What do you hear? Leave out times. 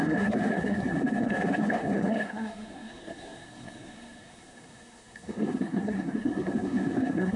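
Scuba diver breathing through a regulator underwater.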